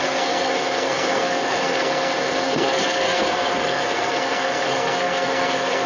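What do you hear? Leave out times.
iRobot Roomba 650 robot vacuum running on a hardwood floor: a steady motor whine over the hiss of its brushes and suction, with a few brief knocks.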